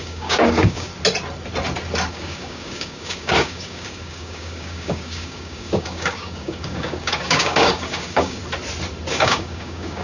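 Irregular knocks, clatters and rustles of household tidying: clothing shaken out, then things moved about in a low cabinet or drawer. The sharpest knocks come just under half a second in and again about three seconds in.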